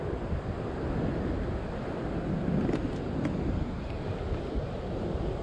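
Surf breaking and washing against a rock ledge, with wind buffeting the microphone. A few light clicks come about halfway through.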